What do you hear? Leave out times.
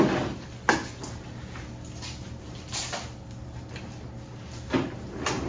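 Scattered knocks, clatter and rustling of people kneeling, moving about and handling equipment and paper at irregular moments.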